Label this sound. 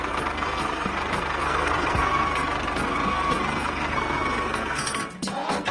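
tractor engine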